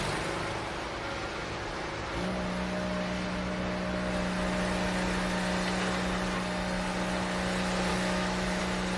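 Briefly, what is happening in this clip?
Heavy-machine engine sound running steadily.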